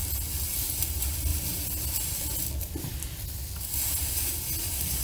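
Hand-turned head tube facing cutter scraping across the top face of a bicycle head tube, its teeth wet with cutting fluid: a steady rasping hiss in two long strokes, with a low rumble beneath.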